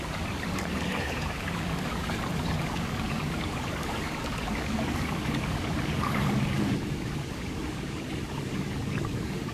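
A small stream trickling steadily.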